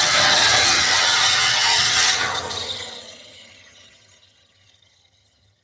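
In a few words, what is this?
angle grinder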